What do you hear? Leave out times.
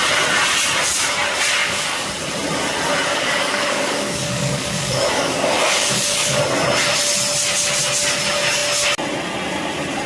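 Dog grooming blow dryer running, a steady rush of air with a faint motor whine.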